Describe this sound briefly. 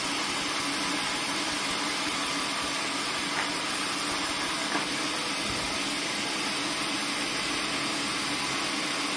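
Horizontal band sawmill running steadily: the even noise of its drive and band blade with a constant low hum, the blade cutting lengthwise through a squared timber.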